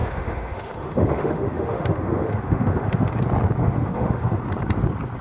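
Wind buffeting the microphone, a rough gusting rush that swells about a second in.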